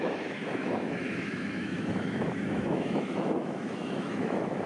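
FMWorld WD102PRO rice combine harvester running steadily while it cuts standing rice, a continuous even engine drone.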